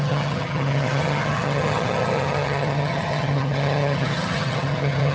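Several V8 demolition derby cars' engines revving hard at once, their pitches rising and falling over one another above a steady heavy rumble.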